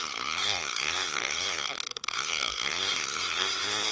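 Small electric motor of a handmade miniature toy motorbike buzzing steadily, its pitch wavering up and down, cutting out briefly about two seconds in.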